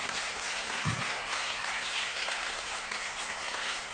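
Audience applauding, a steady clapping that eases off slightly near the end.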